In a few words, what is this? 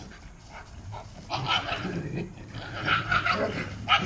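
dog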